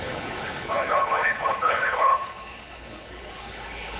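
A short call from a man over the pool's public-address system, about a second in and lasting about a second and a half, heard over steady venue noise: the starter's command to the backstrokers holding the wall before the start.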